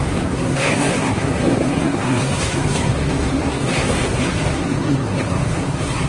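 A long-handled metal ladle stirring a huge steel pot of chickpea curry, with soft sloshing strokes every second or so over a steady low hum.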